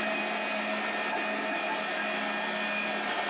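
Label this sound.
pipe threading machine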